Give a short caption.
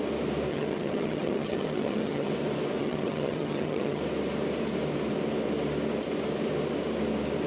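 Toyota forklift running: a steady, even mechanical drone that holds without change.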